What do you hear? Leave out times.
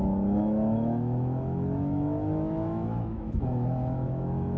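Nissan 370Z's V6 with a modified exhaust, heard from inside the cabin as the car accelerates through the gears.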